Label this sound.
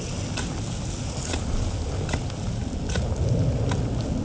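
footsteps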